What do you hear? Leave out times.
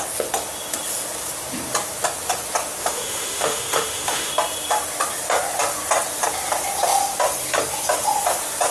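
A metal fork pricking raw pizza dough in a non-stick frying pan.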